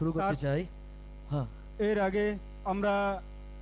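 A man's voice through a stage microphone and PA in several short phrases, some notes held, with pauses between them. A steady low mains hum from the sound system runs underneath.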